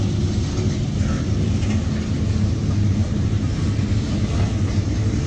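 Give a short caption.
Freight cars of a CSX manifest train rolling past at close range.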